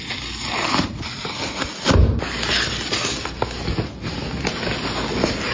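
Cardboard packaging being handled: rustling, scraping and flaps knocking, with a dull thump about one and a half seconds in.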